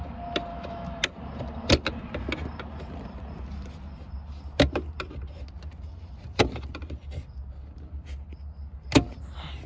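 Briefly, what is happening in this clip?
About six sharp clicks and knocks, spread irregularly, as parts and a hand tool are handled under the car's dashboard, over a steady low hum.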